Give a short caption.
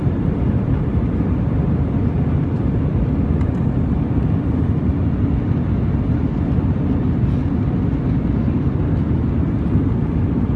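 Steady cabin noise of an Airbus A320 in the climb, heard inside the cabin from a window seat over the wing: the even low rumble of its two IAE V2500 turbofan engines mixed with the rush of air past the fuselage.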